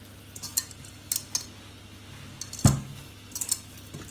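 Scattered light clinks and taps of a hand working bread dough in a stainless steel mixer bowl, with one heavier knock about three seconds in.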